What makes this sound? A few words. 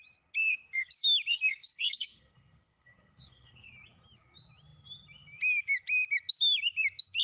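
magpie-robin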